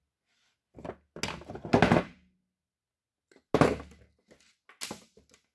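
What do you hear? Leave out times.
Hand tools and wire being handled on a workbench.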